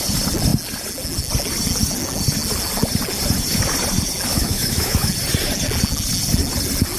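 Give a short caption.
Wind buffeting the microphone in irregular low rumbles and thumps, over a steady hiss of flowing river water.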